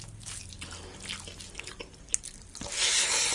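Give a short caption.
Close-miked mouth sounds of a person eating rice and fish curry by hand: chewing, with wet squishing as the fingers mix and scoop the rice. Three louder bursts of mouth noise stand out as handfuls go into the mouth.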